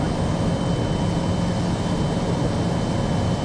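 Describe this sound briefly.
Daher Kodiak's Pratt & Whitney PT6A turboprop engine and propeller running steadily on final approach for landing, heard through the cockpit windshield: a low propeller drone under a high, thin turbine whine.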